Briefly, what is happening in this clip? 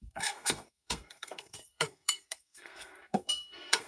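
A metal tool knocking and scraping at the Lada 2101's bodywork, chipping off old sound deadening to expose the rust beneath: an irregular run of sharp metallic knocks and clinks with a few short scrapes.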